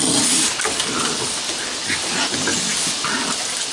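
Raccoons making faint vocal sounds as they crowd in to be hand-fed. A few short, quiet sounds are scattered through, loudest at the start.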